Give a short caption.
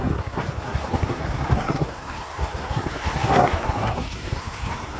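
Wind buffeting the microphone of a skier moving downhill, in uneven gusts, with skis hissing and scraping over snow.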